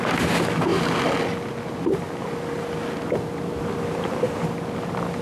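Fishing-boat ambience: a steady low hum under a wash of wind-like noise, with a few light knocks and bumps, the sharpest about two seconds in.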